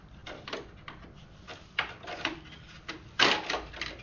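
Clicks and knocks of plastic as a screwdriver pries wiring clips off the back of a plastic truck grille, with a louder knock about three and a half seconds in.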